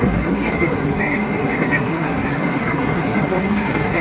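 Steady road and engine noise inside a car's cabin while driving at highway speed, about 90 km/h.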